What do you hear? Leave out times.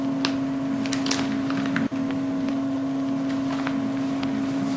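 Imitation wartime radio jamming: a steady buzzing tone over hiss with scattered static crackles.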